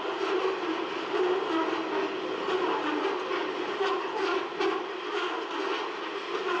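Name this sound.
freight train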